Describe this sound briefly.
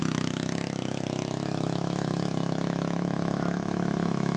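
Small motorcycle and scooter engines running steadily under load as they climb a steep hill.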